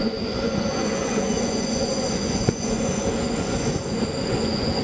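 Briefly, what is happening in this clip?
Wheels of a red Rhaetian Railway train squealing as it takes a tight curve: several high, held squeal tones over the rumble of the running carriage.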